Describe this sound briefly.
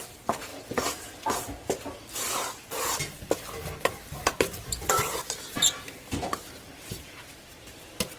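A gloved hand mixing flour and water into jalebi batter in a stainless steel bowl: irregular wet stirring and scraping against the metal, with a few light knocks on the bowl.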